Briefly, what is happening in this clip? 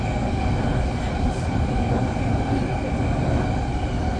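Semboku Rapid Railway 9300-series electric train running along the line, heard from inside the leading car: a steady rumble of wheels on rail with a faint constant high whine.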